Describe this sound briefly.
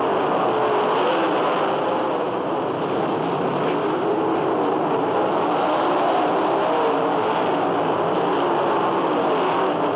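Sprint car engines racing on a dirt oval, their pitch rising and falling as the cars go through the turns.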